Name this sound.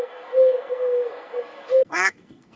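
duck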